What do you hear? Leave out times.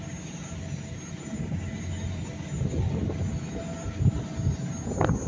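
Steady low rumble of a passenger ferry under way, heard on its open deck.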